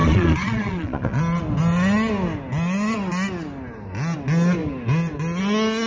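Radio-controlled car's motor revving up and down in quick bursts as it is driven: its pitch repeatedly rises and falls, then holds high and steady for about a second near the end.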